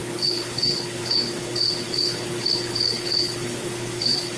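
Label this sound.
cricket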